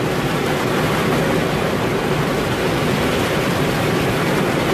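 Steady rain falling, an even unbroken hiss that swells slightly near the end.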